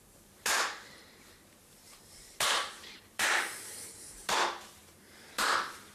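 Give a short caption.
Hands clapping in a small room as a test of its echo.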